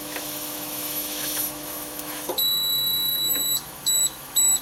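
Hotpoint Aquarius+ FDW70 dishwasher buzzing steadily, then the buzz cuts off with a click about halfway through. The control panel then beeps: one long, high beep followed by two short ones.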